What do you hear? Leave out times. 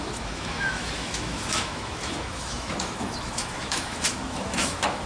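Screwdriver clicking and scraping on the screws of an air-conditioner outdoor unit's terminal block as the wires are loosened and pulled free: scattered sharp clicks.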